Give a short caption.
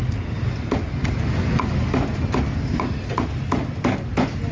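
Cleaver chopping meat on a wooden chopping block.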